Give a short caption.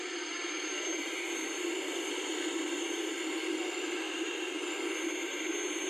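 Vacuum tube radio (V.A.L. International R601P) putting out a steady rushing static hiss through its speaker, with a thin high whine above it.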